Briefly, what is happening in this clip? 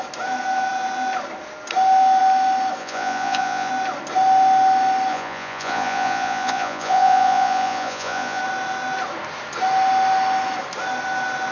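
Mimaki GP-604 direct-to-garment printer printing a t-shirt.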